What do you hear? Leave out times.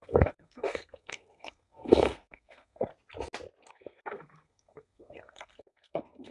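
A person eating spicy soft-tofu soup with chewy jjolmyeon noodles.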